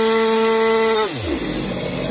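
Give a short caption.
Stihl two-stroke chainsaw on a milling jig ripping lengthwise through a cedar beam, its engine held at high, steady revs.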